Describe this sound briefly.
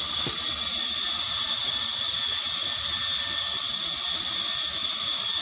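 Sawmill band saw ripping a mahogany log into planks: a steady high-pitched blade whine over the hiss of the cut.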